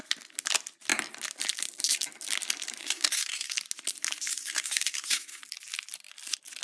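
Thin foil wrapper on a chocolate surprise egg being crinkled and torn open by hand: a continuous crackle of many small crinkles.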